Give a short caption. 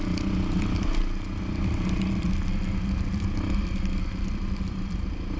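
Motorcycle engine running steadily while riding along a rough dirt road.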